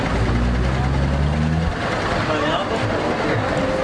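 A motor vehicle's engine running close by, a low steady hum that fades out about two seconds in, over people talking in the background.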